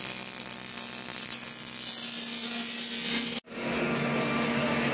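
TIG welder arc buzzing steadily while welding an aluminium radiator with filler rod, in the harsh, even buzz of AC TIG on aluminium. It cuts off abruptly about three and a half seconds in, leaving a quieter steady hum.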